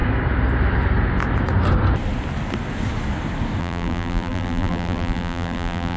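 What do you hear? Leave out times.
Downtown city street traffic: a steady mix of engine and tyre noise.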